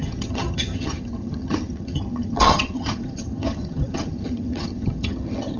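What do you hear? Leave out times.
Eating ramyeon noodles with chopsticks: wet chewing and chopsticks clicking against the pan and plates.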